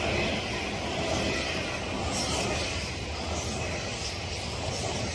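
Odakyu 8000 series electric commuter train passing close by: a steady rumble of wheels on rail, with hiss, as the cars run past.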